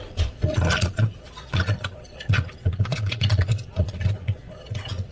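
Pieces of fruit (strawberries, banana slices, blueberries) tumbling from a glass bowl into a plastic Ninja Foodi blender cup: a run of irregular knocks and thumps.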